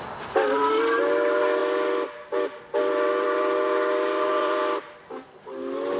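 Steam locomotive whistle sounding a chord of several notes: a long blast that slides up in pitch as it opens, a short toot, another long blast, a brief toot and a shorter final blast. A steady hiss of steam is heard before the first blast.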